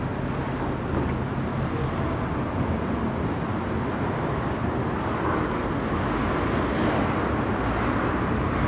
Soundscapes > Urban
Splott - Ambience Busy Traffic Cars Lorries Birds - Splott Road
wales, splott, fieldrecording